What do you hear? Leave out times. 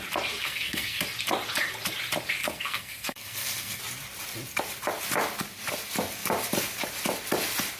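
Stone pestle pounding chillies, shallots and garlic in a granite mortar (cobek).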